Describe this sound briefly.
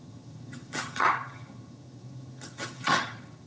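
Chef's knife chopping down through an onion onto a wooden cutting board while dicing it.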